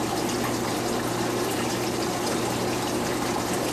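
Aquatop nano aquarium's built-in filter running: water trickling steadily back into the tank over a constant low pump hum.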